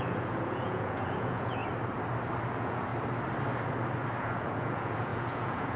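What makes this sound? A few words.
birds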